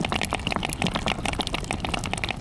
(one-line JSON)
{"title": "Rúa Cansadoura, Nigrán, Pontevedra, Spain - spider crabs", "date": "2015-12-04", "description": "Endemic spider crabs after local experienced fisherman caught them by hand and self made archaic tools.\n∞Thank you Û∞", "latitude": "42.15", "longitude": "-8.83", "altitude": "3", "timezone": "Europe/Madrid"}